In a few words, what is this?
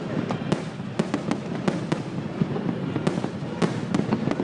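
fireworks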